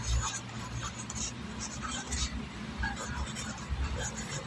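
Pencil writing by hand on a paper workbook page: faint scratching strokes of the lead on the paper.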